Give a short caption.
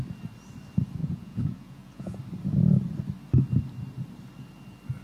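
Handling noise on a lectern microphone: a handful of irregular low thumps and knocks.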